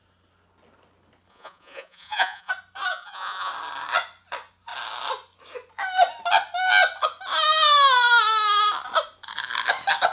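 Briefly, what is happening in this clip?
A man laughing hysterically.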